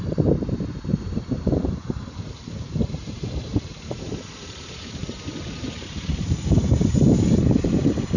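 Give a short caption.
Gusts of wind buffeting the microphone, with the thin, steady high whine of a battery-powered model autogyro's electric motor and propeller flying overhead.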